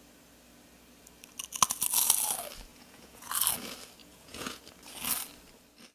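A crisp toasted white-bread rusk cube bitten with a sharp crack about two seconds in, then chewed in three more loud crunches. The sound cuts off abruptly near the end.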